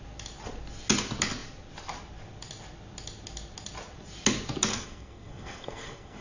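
Computer keyboard typing: irregular keystrokes, with a few louder strokes about half a second in and again around the middle.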